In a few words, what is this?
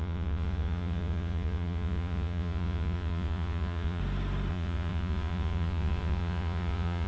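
tractor engine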